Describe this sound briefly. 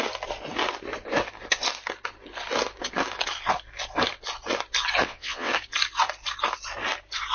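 Thin discs of ice being bitten and chewed: a continuous run of sharp, irregular crunches and cracks.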